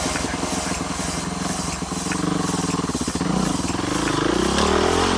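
Enduro motorcycle engine under the rider, running at low speed and then revving up and down over the second half, its pitch rising and falling with the throttle.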